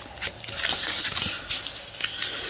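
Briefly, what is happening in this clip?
Pokémon trading cards and a foil booster pack being handled: a string of light, irregular crinkles and ticks.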